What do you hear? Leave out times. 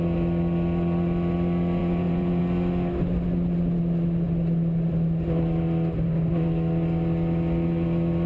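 Engine of the camera-carrying vehicle running loud and steady at highway speed. Its pitch dips.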